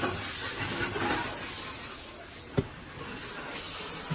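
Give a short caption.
Bottle unscrambler with its cleated bottle elevator running, lifting plastic bottles out of the hopper, with a steady hiss of machine noise.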